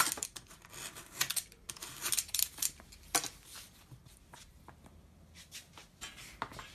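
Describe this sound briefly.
Hands working with tools and small leather and wood pieces on a workbench: scattered taps, clicks, scrapes and rustles as pieces are picked up, set down and stacked.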